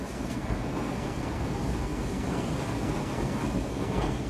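Hiroden 100-type tram car 101 running along its line, heard from inside the old wooden-bodied car: a steady, low rumble of the car in motion on the rails.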